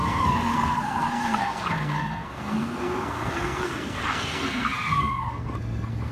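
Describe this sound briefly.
Pickup truck doing donuts: its engine revs up and down again and again while the rear tires squeal and skid on the pavement.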